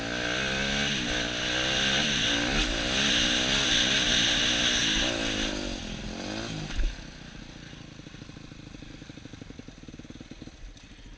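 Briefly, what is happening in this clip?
Yamaha YZ250F four-stroke single-cylinder dirt bike engine under way on a trail, revs rising and falling repeatedly as the rider throttles and shifts, with wind rushing over the helmet microphone.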